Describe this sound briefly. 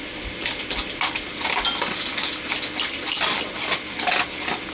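Two dogs, a German Shepherd and an Akita–German Shepherd mix, eating dry kibble from bowls: irregular crunching and clicking of food against the bowls.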